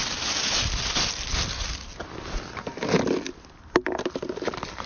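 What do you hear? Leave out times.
Plastic litter and a trash bag rustling and crinkling as they are handled, with scattered clinks and knocks and footsteps on concrete.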